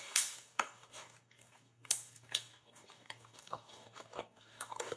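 Boxer dog chewing a hard dog biscuit: a string of irregular crunches and clicks.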